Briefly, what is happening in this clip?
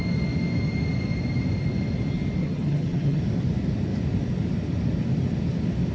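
Cabin noise of an Airbus A321-211 on approach, heard at a window seat over the wing: a steady rumble of airflow and its CFM56 turbofan engines.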